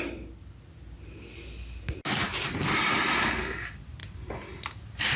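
A man breathing close to a phone's microphone, with one long exhale about two and a half seconds in and a few faint clicks of handling noise.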